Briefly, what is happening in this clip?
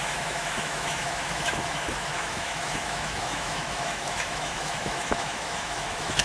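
Steady wind and road noise from a road bike riding in a group of cyclists, with a constant hum and a few scattered clicks.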